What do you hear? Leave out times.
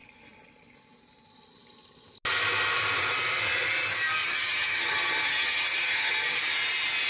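Water pouring out of an old steel propane cylinder onto a drain grate.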